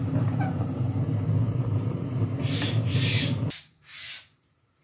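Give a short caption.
Milk tea boiling hard in a steel saucepan on a gas burner: a steady low rumble, with repeated splashes and clinks as a steel ladle stirs and lifts the tea.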